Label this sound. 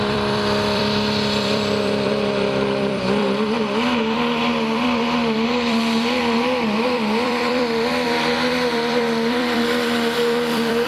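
diesel truck engine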